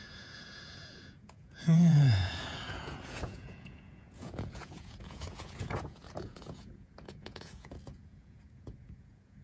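Paper rustling and light handling noises, as the pages of a collector's magazine are moved about. About one and a half seconds in there is a short, loud voice-like sound that drops in pitch.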